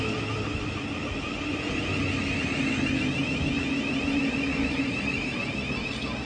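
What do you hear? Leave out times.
Thameslink Class 700 electric multiple unit running along the platform: the rumble of its wheels on the rails, with a high electric whine from the traction equipment.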